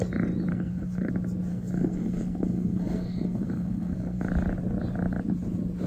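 Young tabby kitten purring steadily while being stroked.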